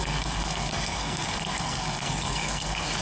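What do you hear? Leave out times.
Food sizzling in a frying pan on a camping stove.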